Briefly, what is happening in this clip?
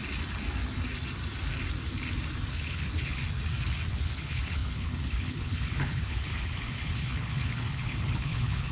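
Steady outdoor background hiss.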